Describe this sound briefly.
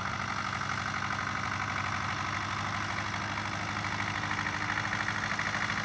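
Soviet tractor's diesel engine running steadily as the tractor drives along, growing slowly louder as it comes closer.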